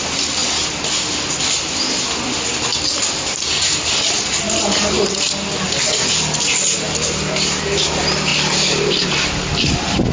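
Low murmur of several people talking quietly, a little louder in the second half, with scattered faint high-pitched chirps.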